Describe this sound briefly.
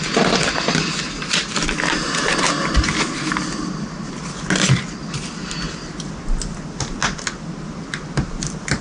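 Hands fitting small parts of an RC car's central differential: irregular clicks, taps and short rustles as the parts are worked together.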